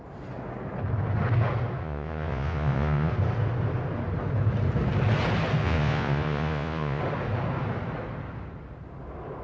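Heavy rumbling noise of a train crash: a Class 46 diesel locomotive and its passenger coaches ploughing on through the wreck of a derailed wagon at about 100 mph. The noise swells to a peak about halfway through and then dies away.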